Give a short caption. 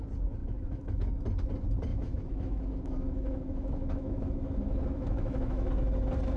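1924 vintage electric rack-railway train climbing toward the listener: a steady hum from its drive over a low rumble, with clicks from the wheels on the rails. It grows louder as it approaches.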